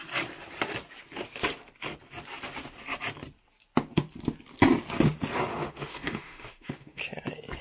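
Knife cutting and scraping through the packing tape and cardboard of a large shipping box in short, irregular strokes, with a brief pause about three and a half seconds in and louder strokes after it.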